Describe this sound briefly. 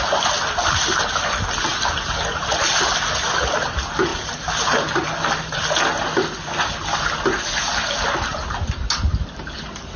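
Swimming pool water churning and splashing steadily, with a trickling sound.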